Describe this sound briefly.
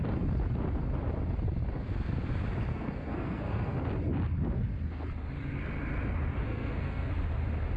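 Husqvarna Norden 901's parallel-twin engine running steadily under way on a dirt track, with wind buffeting the microphone.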